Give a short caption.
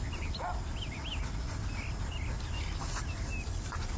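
A retriever whining: short high calls that rise and fall, repeated several times, over a steady low rumble.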